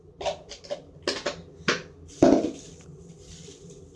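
Plastic slime tubs handled and knocked on a hard surface: a series of short sharp clicks and knocks, with a heavier knock about two and a half seconds in.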